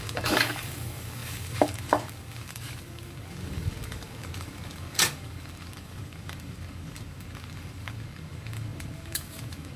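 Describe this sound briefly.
Fried rice sizzling in a stainless steel pan while it is stirred and turned with a metal spatula, with irregular sharp clinks and scrapes of metal against the pan over a steady frying hiss.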